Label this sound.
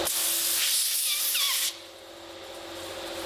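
air chuck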